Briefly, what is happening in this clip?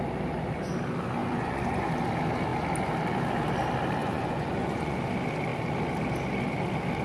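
Steady background room noise: an even hiss with a faint low hum underneath, unchanging, with no distinct events.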